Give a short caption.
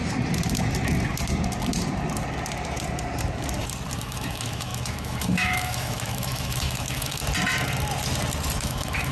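Wood fire burning in a steel fire box, crackling with scattered irregular pops over a low steady rumble.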